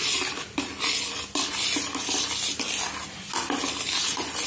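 Steel spoon stirring a thin milk-and-melon mixture in a stainless steel bowl: soft swishing with a few light metal-on-metal clinks as the spoon touches the bowl.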